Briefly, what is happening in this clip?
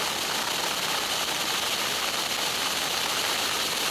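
Steady rush of wind over a wing-mounted camera on a Stearman biplane in flight, mixed with the running of its radial engine.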